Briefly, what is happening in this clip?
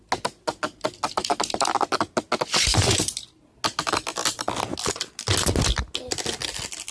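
Beyblade Burst spinning tops clattering inside a plastic tray arena: rapid, irregular clicks and knocks as the tops hit each other and the tray wall, with a few louder scraping bursts.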